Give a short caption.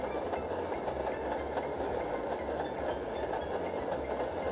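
MSR DragonFly liquid-fuel camp stove burning under a frying pan with a loud, steady rushing noise.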